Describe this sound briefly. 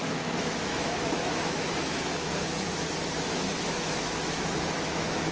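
Truck and minibus engines running as the vehicles drive through a flooded street, over a steady hiss of rain and water sprayed up by their tyres.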